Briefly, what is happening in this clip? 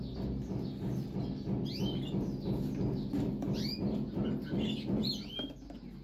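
Caged pet birds chirping and calling, with rapid high trills and whistled notes.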